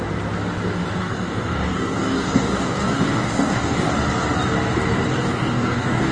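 AMT commuter train's bilevel passenger coaches rolling past close by: a steady rumble of steel wheels on rail, with one sharp click about two and a half seconds in.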